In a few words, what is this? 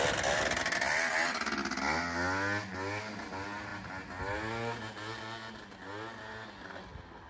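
scooter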